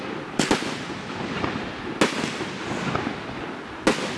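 Aerial fireworks shells bursting with sharp bangs: a quick double bang about half a second in, another about two seconds in and a third near the end, with fainter pops between.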